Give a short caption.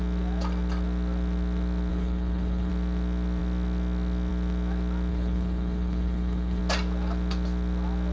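Steady, loud electrical hum throughout.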